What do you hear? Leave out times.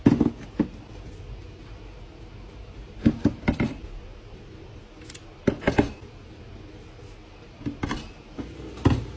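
Close handling sounds of a glass jar with a wire-bail clip lid and plastic syrup bottles on a tabletop: a series of separate knocks, clicks and taps at irregular intervals.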